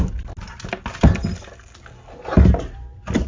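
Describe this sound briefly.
A swung desk lamp crashing down, with sounds of something breaking.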